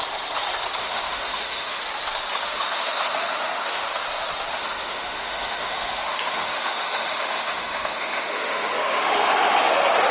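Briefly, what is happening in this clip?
Coal-fired Gauge 3 live steam locomotive hauling a goods train on garden railway track, its wheels rattling and clicking over the rail joints.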